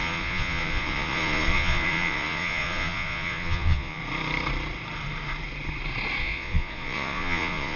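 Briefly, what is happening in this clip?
Honda CRF450X dirt bike engine heard close up while being raced over rough dirt trail, its revs and loudness rising and falling with the throttle.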